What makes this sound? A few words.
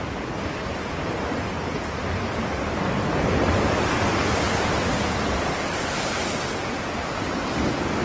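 ambient noise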